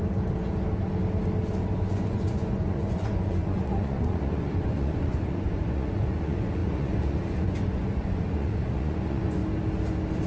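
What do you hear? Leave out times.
Scania K230UB city bus's diesel engine and drivetrain running steadily at cruising speed, heard from inside the passenger cabin, with a steady whine over the engine hum and a few light clicks.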